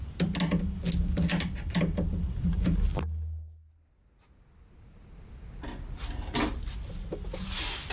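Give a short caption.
Irregular clicks, knocks and metallic rattles as tools and wires are handled in an open metal electrical sub-panel while its wiring is undone.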